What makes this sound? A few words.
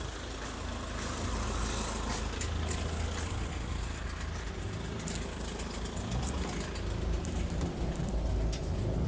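truck engine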